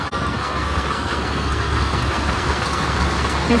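Flatbed tow truck's engine idling steadily.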